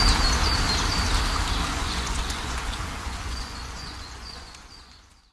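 Outdoor nature ambience: a bird chirping over and over against a steady rushing background noise. The whole sound fades out gradually and ends in silence just before the end.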